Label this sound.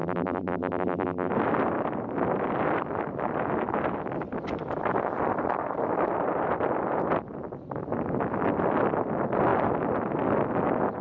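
wind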